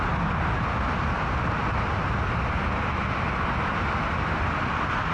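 Twin-engine narrow-body jet airliner's engines at takeoff thrust on the takeoff roll, heard from behind as a steady jet rush that grows louder near the end.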